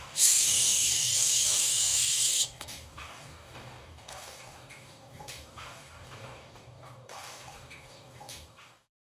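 Water running from a tap for about two seconds, stopping suddenly, then faint splashing and dripping in a bathtub.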